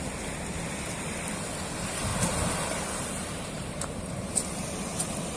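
Surf breaking and washing onto a coral-rubble beach, with wind buffeting the microphone. The wash swells up about halfway through, and a few sharp clicks come in the second half.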